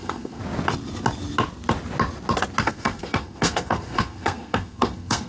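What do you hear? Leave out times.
A hand tool striking wood: a few separate knocks.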